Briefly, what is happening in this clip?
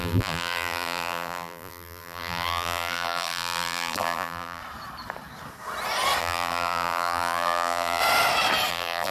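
1/18-scale brushed four-wheel-drive RC truggy: its electric motor and gears whine up and down in pitch in several short throttle bursts, over the rumble of small tyres rolling on concrete. A few sharp knocks come through.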